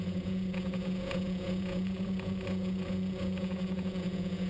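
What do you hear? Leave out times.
XAircraft X650 V4 quadcopter's electric motors and propellers humming steadily at a constant pitch, as heard from its onboard camera.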